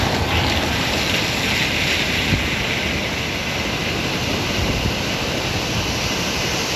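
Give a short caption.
Rough surf breaking and washing up a sand-and-pebble shore, with wind on the microphone.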